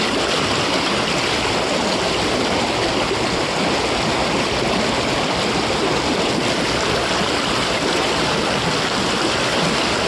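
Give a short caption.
Shallow stream running steadily over a gravel bed.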